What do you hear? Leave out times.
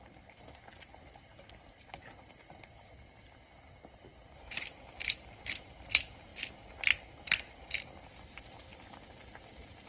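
Doenjang soup bubbling at a steady boil in a stainless steel pot.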